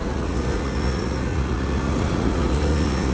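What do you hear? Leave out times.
Yamaha Grizzly 700 quad's single-cylinder engine running under way, its revs rising and falling repeatedly as the throttle is opened and eased off, over a steady noise of riding.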